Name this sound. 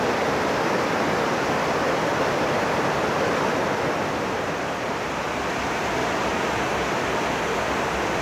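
waterfall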